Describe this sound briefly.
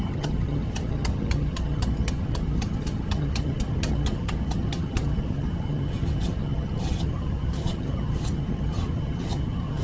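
Kitchen knife cutting through cucumber and tomato held in the hand, a long run of short, irregular crisp clicks, over a steady low hum.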